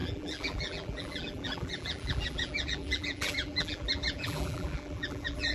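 Cockatiels in an aviary chirping in a fast, steady stream of short, high calls: the birds are fighting.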